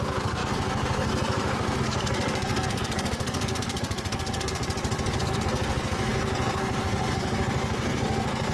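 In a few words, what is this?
boat engine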